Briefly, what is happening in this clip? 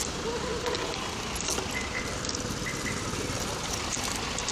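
Street traffic noise, steady, with scattered small clicks and rattles from keys and the handlebar controls being handled.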